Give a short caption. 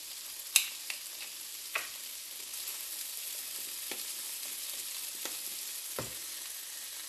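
Chicken breast pieces sizzling in a frying pan, with a few sharp clicks and knocks scattered through.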